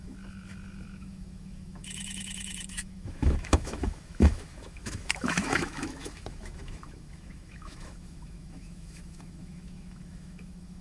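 A large flathead catfish being released over the side of a boat: a few heavy knocks and bumps as the fish is handled against the hull, then water splashing as it goes in. A steady low hum runs underneath.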